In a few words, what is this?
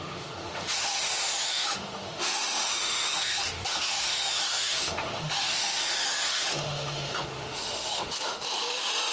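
power tools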